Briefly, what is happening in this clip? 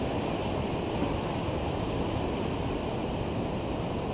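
Ocean surf breaking on a beach: a steady, unbroken rumble of waves with no single wave standing out.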